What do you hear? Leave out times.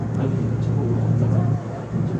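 Seoul Subway Line 2 train heard from inside the car as it runs alongside a station platform.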